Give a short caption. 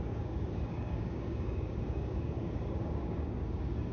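Steady, loud jet turbine noise.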